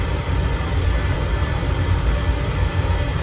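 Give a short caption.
Air compressor running with a steady low rumble.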